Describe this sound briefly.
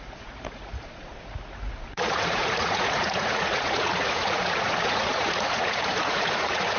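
Shallow stream rushing and splashing over stones, a loud, even rush.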